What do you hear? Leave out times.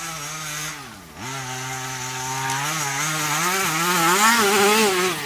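Small two-stroke gas engine of a 1/5-scale Maverick Blackout MT RC monster truck, fitted with a DDM Racing tuned pipe, revving up and down again and again as it drives, settling to a steady idle between bursts.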